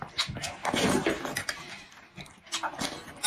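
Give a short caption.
Close-miked eating: a man chewing and slurping spoonfuls of rice in broth with frozen tofu and chilies, with many small wet mouth clicks and a few louder slurps. A metal spoon scrapes and clinks against the ceramic bowl.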